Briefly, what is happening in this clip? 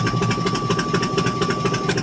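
1985 Chevrolet Suburban's gasoline engine running roughly after a cold start, not firing on all its cylinders.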